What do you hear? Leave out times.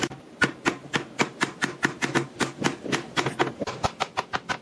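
Light wooden knocks and handling.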